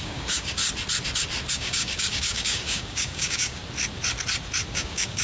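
Green Prismacolor alcohol marker rubbing across felt in quick short shading strokes, about three or four a second, a faint scratchy sound.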